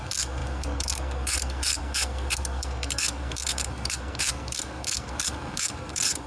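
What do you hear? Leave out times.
Hand ratchet with a socket on a long extension clicking in quick, uneven runs while it loosens a worm-drive hose clamp on a plastic air intake pipe.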